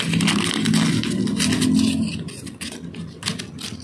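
Crinkling and tearing of a thin wrapper as a small toy piece is unwrapped by hand, in irregular crackles, with a low hum underneath for the first two seconds.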